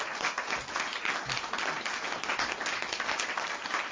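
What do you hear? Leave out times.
Crowd applauding and cheering.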